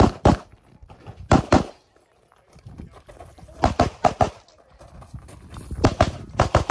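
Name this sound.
pistol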